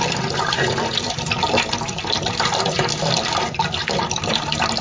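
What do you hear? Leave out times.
A thin stream of water from the drain port of a tankless water heater's isolation valve pouring steadily into a galvanized metal bucket as the heater's line is drained.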